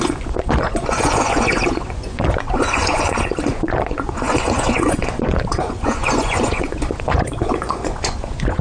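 Close-miked slurping and swallowing as a seed drink is sucked from the spout of a bird-shaped glass: an irregular run of wet sips and small clicks.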